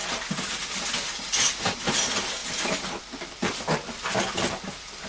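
Rummaging through tools and parts: a scattered run of irregular knocks, clicks and rustles as objects are moved about in a search for clamps.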